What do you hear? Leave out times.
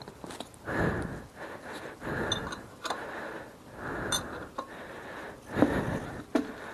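Wrench clicking and clinking on the rear sprocket's nuts as they are worked loose.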